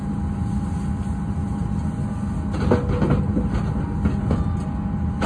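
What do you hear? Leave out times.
Steady hum inside a parked airliner's cabin: a low drone with a thin whine over it, broken by scattered clicks and knocks.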